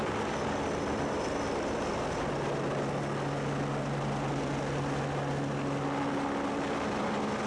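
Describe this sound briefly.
Agusta A109S helicopter flying low with its rotor running steadily, powered by twin Pratt & Whitney PW207C turboshaft engines. The rotor noise is continuous and loud, with a low hum that shifts in pitch a few times and a thin high turbine whine above it.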